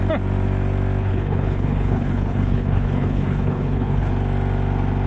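12-volt blower fan motor running steadily at full speed, a loud constant hum. It is drawing about 10 amps straight from a lead-acid battery via jumper cables, as a load test, and its mounting is only hand-tightened.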